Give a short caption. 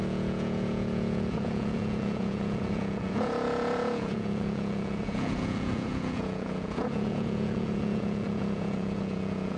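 Royal Enfield Continental GT 650's parallel-twin engine through a Diablo full exhaust, ridden at road speed with the revs rising and falling.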